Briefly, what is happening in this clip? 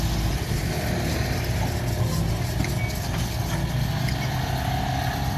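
Diesel engine running steadily as a mini excavator digs and swings loads of soil into a dump truck.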